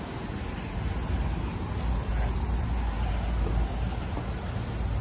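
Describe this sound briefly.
A parked vehicle's engine idling: a steady low rumble.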